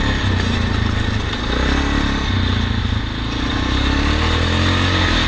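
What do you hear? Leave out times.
ATV engine running as the quad is ridden along a rough dirt trail, its pitch rising and falling with the throttle.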